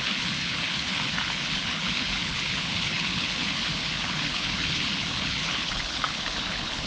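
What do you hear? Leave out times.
Food frying in deep hot oil in a cast-iron skillet: a loud, steady sizzle.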